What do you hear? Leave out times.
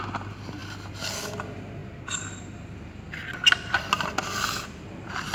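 Plastic Petri dishes being handled on a hard tabletop: irregular clicks, knocks and short scrapes as they are moved and set down.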